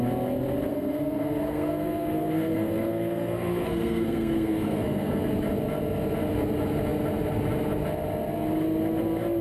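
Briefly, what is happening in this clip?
BMW E36 M3 straight-six race engine heard from inside the stripped cabin under hard driving: the engine note climbs as the car accelerates through the gears and falls back on lifts and downshifts.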